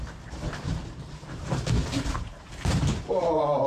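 A bread knife sawing and tearing through a large cardboard box, with sharp knocks and thumps as the box is shifted. Near the end, a drawn-out, slightly falling voice-like sound starts.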